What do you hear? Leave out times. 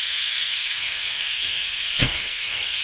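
Gas hissing from a small canister stove's opened valve.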